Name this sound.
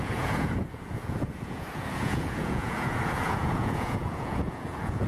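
train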